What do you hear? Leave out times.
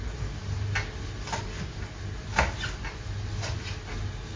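Small kitchen knife slicing fresh green beans.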